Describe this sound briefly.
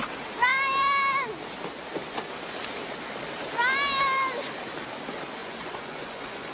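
Fast river rapids rushing steadily.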